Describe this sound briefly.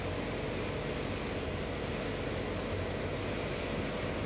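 Steady machinery drone of electric motors running in a workshop: an even rushing noise with a constant hum under it, unchanging throughout.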